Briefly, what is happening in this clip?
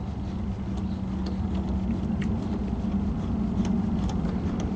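Scattered small metallic clicks and rubs as the threaded adjusting bolt of a Toolmaster TM-U3 D-bit grinder's head assembly is unscrewed by hand, over a low steady hum.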